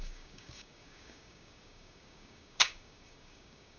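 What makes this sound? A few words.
plastic wrapper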